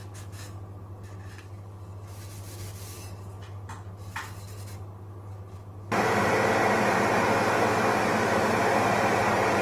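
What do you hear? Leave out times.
A cloth rubbing oil finish onto wooden blocks, soft scrubbing strokes with a few light knocks as the blocks are handled and set down.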